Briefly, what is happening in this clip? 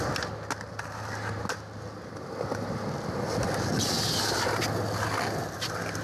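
Skateboard wheels rolling on smooth concrete: a steady rumble with a few sharp clicks.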